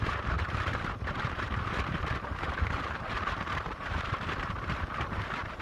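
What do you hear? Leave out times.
Motorcycle riding with its engine running under loud wind rush.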